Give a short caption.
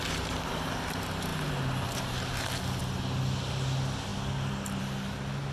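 Road traffic.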